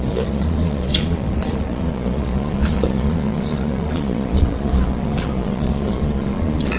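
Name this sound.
cutlery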